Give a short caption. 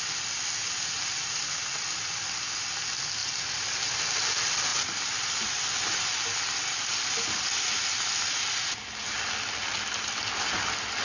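Salmon pieces and mushrooms sizzling steadily in hot oil in a nonstick frying pan, with a few light clicks.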